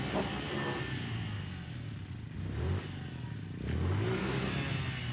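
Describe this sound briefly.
Trail motorcycle engine revving repeatedly, its pitch rising and falling several times as the throttle is opened and closed.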